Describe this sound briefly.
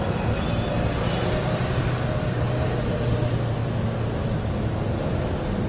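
Distant passenger train running along the railway, heard as a steady rumble mixed with road-traffic noise, with a few faint high tones.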